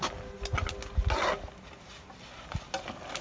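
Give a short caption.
A slotted metal spoon stirring a pot of pork and bean stew.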